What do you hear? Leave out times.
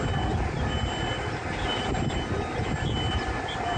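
Heavy construction machinery running: a steady drone with a few faint steady whining tones over an irregular low rumble.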